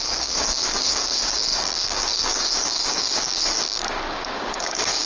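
Fly reel clicking as line is reeled in on a hooked fish, in an even pulse of about three bursts a second that pauses briefly about three and a half seconds in, over the steady rush of a river riffle.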